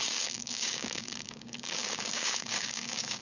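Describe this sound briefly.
Clear plastic packaging of a panda squishy crinkling in the hands, in several short rustling bursts.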